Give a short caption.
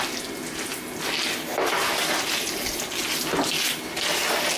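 Chicken salad being mixed in a plastic bowl.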